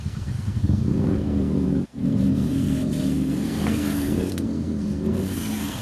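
A motor vehicle engine running loudly nearby. It grows louder about a second in, cuts out sharply for a moment just after two seconds, and fades near the end.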